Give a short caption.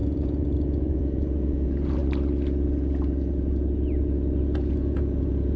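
A boat's engine running steadily at a constant speed, with scattered faint clicks over it.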